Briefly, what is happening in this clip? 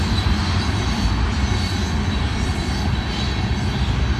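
A Union Pacific freight train of tank cars rolling steadily past, with a continuous rumble of wheels on the rail and a faint, thin, high wheel squeal over it.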